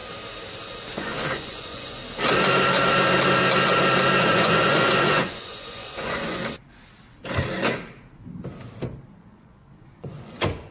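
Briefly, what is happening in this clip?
A4 DTF printer mechanism running.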